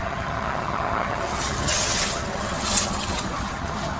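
Outdoor rustling and handling noise from a handheld camera, with low wind rumble on the microphone and two brief louder rustles about two and three seconds in.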